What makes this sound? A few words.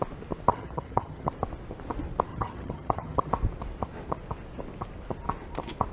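horse hooves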